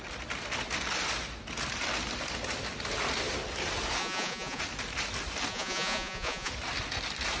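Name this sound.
masking paper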